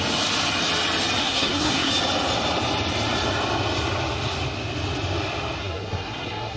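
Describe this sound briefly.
Airliner passing close by.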